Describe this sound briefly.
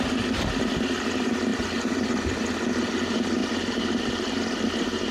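Fidget spinners spinning on their bearings, a steady whirring hiss.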